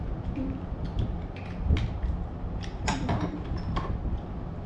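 Spoons and china bowls clinking now and then, a few short sharp clicks over a steady low hum.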